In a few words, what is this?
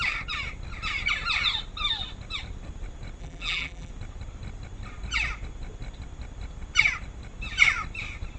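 crow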